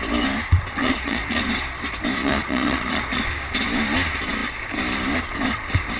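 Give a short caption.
Enduro dirt bike engine heard from on board, its revs rising and falling as it is ridden over a rough, muddy trail, with clatter and sharp knocks from the bike.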